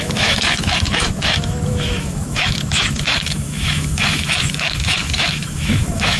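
Baitcasting reel being cranked to retrieve line: an irregular run of short, scratchy clicks, a few a second, over a low steady rumble.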